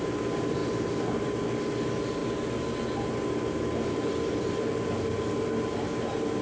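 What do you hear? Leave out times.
Electric potter's wheel running at a steady speed, a continuous motor hum.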